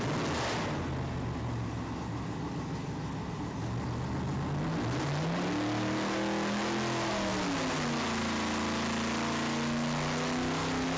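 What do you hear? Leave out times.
Race engine running loud on an engine dynamometer: a few quick throttle blips.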